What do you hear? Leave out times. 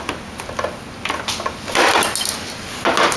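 Plastic toys on an Evenflo ExerSaucer activity saucer clicking and knocking as a baby grabs and handles them: a scatter of sharp knocks.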